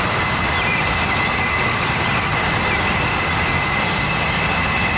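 Steady outdoor field ambience: a low rumble with two thin, steady high tones held over it.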